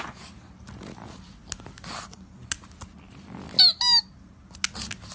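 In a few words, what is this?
tablet game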